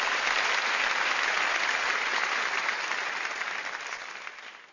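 Theatre audience applauding, fading away over the last couple of seconds.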